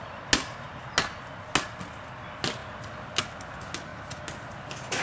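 A handball rally: a ball slapped by hand and bouncing off a wall and concrete, a string of sharp smacks about every half second to second. Near the end comes a louder scuffle with a shouted call.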